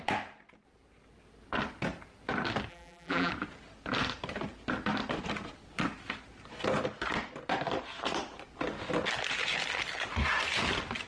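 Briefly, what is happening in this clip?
Plastic food-storage containers and a thin clear plastic clamshell punnet being handled as strawberries are moved between them: irregular hollow knocks, lid clicks and crackling of the thin plastic.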